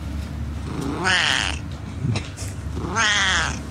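A Siamese cat meowing strangely: two drawn-out meows about two seconds apart.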